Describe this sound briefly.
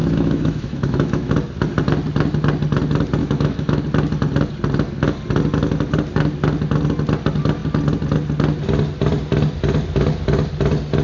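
Harley-Davidson Road Glide's 143 ci (2.3-litre) V-twin running through its two-into-one aftermarket exhaust. It idles steadily.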